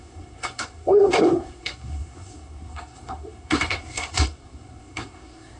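Choke tube key turning a steel choke tube into the muzzle threads of a Stevens 320 20-gauge shotgun: scattered small metal clicks, with a brief low sound about a second in and a cluster of clicks near four seconds.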